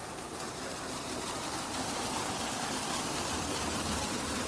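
Water rushing and splashing in a stone street fountain basin, a steady rush that grows louder about two seconds in.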